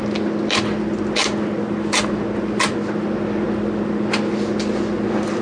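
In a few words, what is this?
knife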